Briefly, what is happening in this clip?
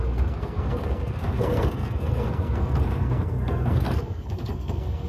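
Pickup truck driving along a mountain road, heard from on board.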